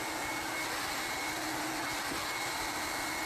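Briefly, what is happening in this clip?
Ola 2-in-1 hot air brush hair dryer running steadily: a rush of air with a thin motor whine.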